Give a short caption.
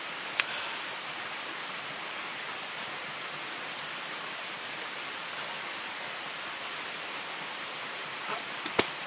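Steady rushing noise like flowing water, with a few sharp clicks breaking through.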